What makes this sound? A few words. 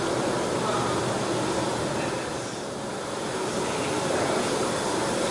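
machinery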